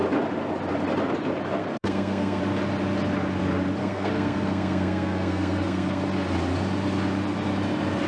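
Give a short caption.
Caterpillar 345C excavator's diesel engine running steadily under load, its hydraulics working a demolition grab, with scattered knocks and clatter of rubble and scrap being moved.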